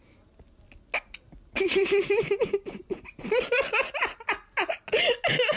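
A person laughing in fits. Rapid short pulses start about one and a half seconds in, then louder, higher bursts of laughter follow with breaths in between.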